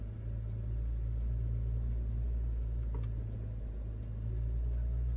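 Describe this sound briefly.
Microbus's Mitsubishi engine heard from inside the cab, a steady low drone as it drives through town.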